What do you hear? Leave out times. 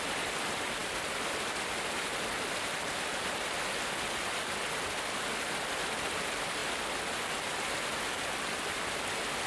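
Water running over a small cascade in a stream: a steady, even rush that does not change.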